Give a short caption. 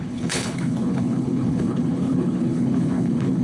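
Sharp clicks and knocks of graphite ingot molds being handled, tapped and flipped with metal tongs to release freshly cast ingots.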